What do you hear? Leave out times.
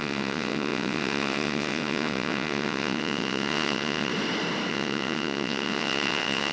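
R160 subway train pulling out of the station: a loud rumble of cars rolling close by.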